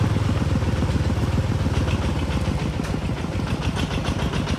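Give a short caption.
The small single-cylinder diesel engine of a Cambodian two-wheel tractor ('iron buffalo') running steadily as it pulls a loaded trailer, with a fast, even firing beat, and people talking over it.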